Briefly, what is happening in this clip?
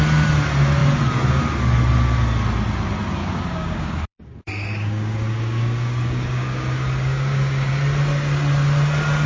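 UAZ-469 off-roader's engine revving and pulling under load on a snowy climb.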